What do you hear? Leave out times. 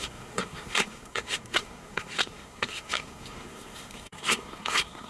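Large knife carving mesquite wood.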